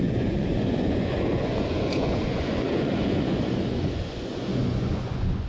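Ocean surf breaking and washing up the sand, with wind buffeting the microphone.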